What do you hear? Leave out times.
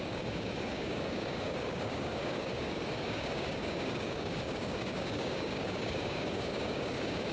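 Wind rushing over the microphone of a handlebar-mounted camera on a bicycle descending a hill, growing steadily louder as the bike picks up speed.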